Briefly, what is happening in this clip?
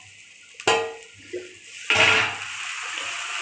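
Chopped onion, garlic, ginger, chilli and capsicum sizzling in oil in a kadhai, with a spatula repeatedly scraping and knocking against the pan as they are stir-fried for a gravy base.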